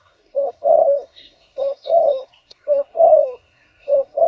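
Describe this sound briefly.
Spotted dove cooing.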